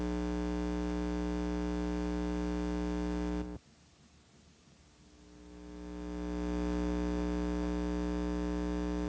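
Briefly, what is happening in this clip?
Steady electrical mains hum with many evenly spaced overtones, the only sound present.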